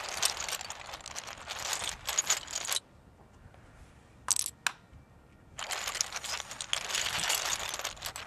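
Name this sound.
toy train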